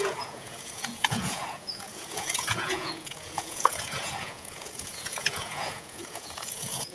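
Dry, gritty red sand-cement clumps being crushed and crumbled by hand in a bowl: irregular crunching and crackling with sandy grit trickling.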